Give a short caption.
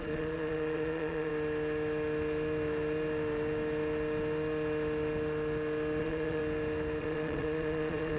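Bixler RC model plane's electric motor and pusher propeller running with a steady high hum.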